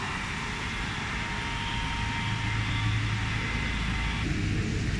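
Three-spindle CNC wood router running in a machine shop: a steady mechanical hum and hiss with a faint whine, the sound shifting lower about four and a half seconds in.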